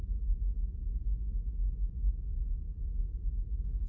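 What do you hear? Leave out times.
A steady low rumbling drone.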